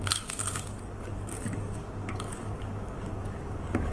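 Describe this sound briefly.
Close-up eating sounds: a mouthful of instant soto noodles with raw bean sprouts being bitten and chewed. Scattered short clicks run through it.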